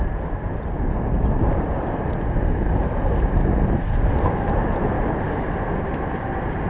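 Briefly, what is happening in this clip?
Steady wind rumble buffeting an action camera's microphone high on a steel tower, with a few faint clicks.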